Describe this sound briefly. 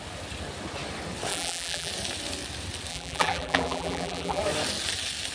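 Food frying in a large cooking pot.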